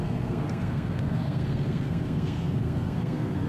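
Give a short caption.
Steady low drone of a distant engine, holding an even pitch and level throughout, with a few brief high bird chirps over it.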